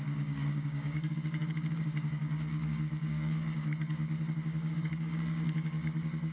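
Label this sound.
tricopter motors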